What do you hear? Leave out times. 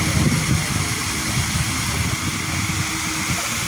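Water jets of a large tiered ornamental fountain spraying and splashing down into the basin: a steady hiss of falling water with a low rumble underneath.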